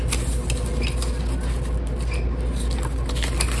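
Paper banknotes being handled and counted by hand: soft, scattered rustles and flicks of paper bills over a steady low background hum.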